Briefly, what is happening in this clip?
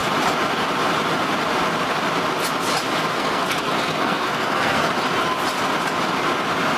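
2004 SIPA SF 8/3 three-cavity PET stretch blow molding machine running: a loud, steady mechanical clatter and hiss, with occasional sharp clicks.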